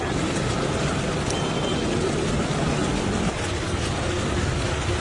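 Chicken curry boiling in a pan, bubbling and sizzling with a steady crackling hiss.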